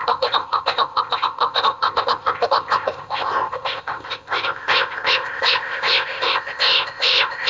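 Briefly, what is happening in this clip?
Chukar partridge calling.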